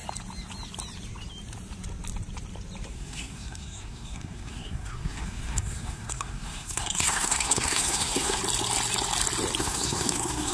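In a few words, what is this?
pouring milk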